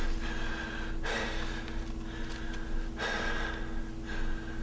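A man's soft breaths, three short ones a second or two apart, over a steady low hum of room tone.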